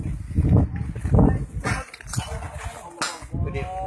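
Men's voices calling out over loud low rumbling bursts on a phone microphone, the loudest a little under a second in and about one and a half seconds in; a short raised voice is heard near the end.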